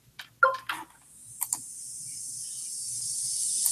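A few faint, short clicks in the first two seconds, followed by a faint high hiss that slowly grows louder toward the end.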